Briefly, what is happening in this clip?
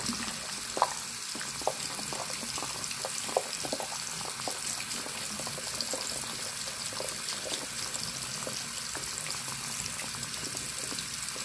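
Water running steadily from a bathroom sink faucet into the basin and over a hand held in the stream.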